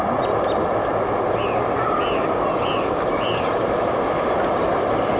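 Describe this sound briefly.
LMS Princess Royal class 4-6-2 steam locomotive no. 6201 Princess Elizabeth approaching under steam, its exhaust heard as a steady rushing noise.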